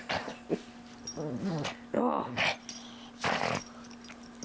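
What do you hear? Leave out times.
Pug growling in short, irregular bursts while mauling and shaking a stuffed toy.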